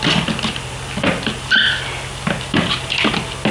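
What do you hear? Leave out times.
Irregular light clicking and tapping of a chihuahua puppy's claws on a parquet wood floor as it scampers and hops around.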